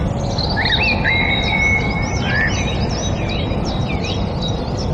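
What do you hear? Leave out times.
Several songbirds singing at once.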